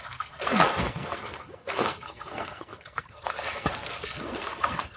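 Water splashing as a person swims with overarm strokes across a river, a splash about once a second.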